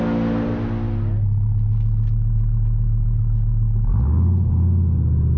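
Dodge Viper GTS's 8.4-litre V10 idling with a low, steady rumble. A broad hiss cuts off about one and a half seconds in, and the engine note shifts briefly about four seconds in.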